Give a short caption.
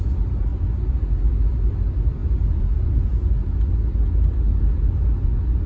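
Car driving along: a steady low rumble of road and engine noise.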